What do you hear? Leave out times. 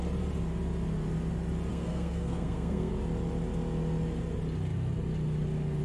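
Polaris RZR side-by-side engine running at a steady cruise, heard from the cab: a steady drone that barely changes in pitch.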